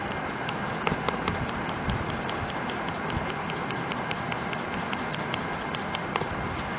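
Colour pencil scratching on paper in quick, even strokes, about five a second, as a drawing is shaded in.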